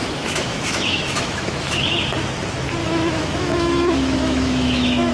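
Flying insects buzzing close to the microphone. A steady whining drone grows stronger a little past the halfway point and holds to the end, with short high chirps repeating about once a second.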